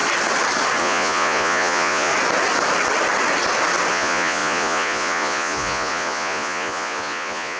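Wedding guests applauding: many people clapping steadily, gradually dying away over the last few seconds.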